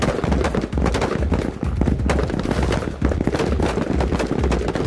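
Several 5.56 mm service rifles firing on a range at once: a dense, irregular run of sharp, overlapping shots, several a second.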